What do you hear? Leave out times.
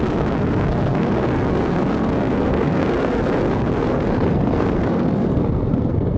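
Steady rush of wind over the microphone mixed with the running engine of a Honda CBR sport motorcycle cruising at road speed.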